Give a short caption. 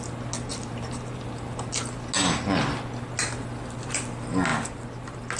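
Close-miked eating sounds from a mouthful of spaghetti: chewing and wet mouth smacks, with scattered small clicks from a fork and fingers against the serving tray.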